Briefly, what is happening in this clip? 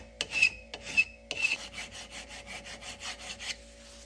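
Hand abrasion of a restoration part in quick back-and-forth rubbing strokes.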